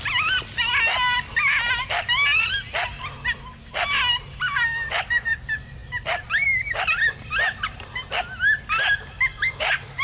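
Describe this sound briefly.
A coyote barking and yipping in a long run of quick, high-pitched calls, many of them rising and falling.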